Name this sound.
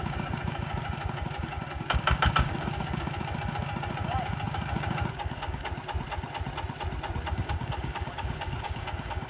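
engine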